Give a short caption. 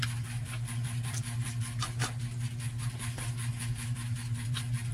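Electric ceiling fan running with a steady low hum, with scattered small clicks and taps throughout.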